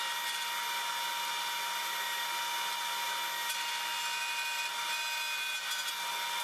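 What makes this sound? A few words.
router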